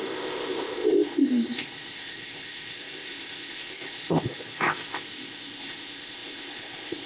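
2.2 kW CNC router spindle running with a steady whine over a high hiss; about a second in the whine drops smoothly in pitch as the spindle slows to a lower speed, then holds steady. A few short, sharp knocks come about four to five seconds in.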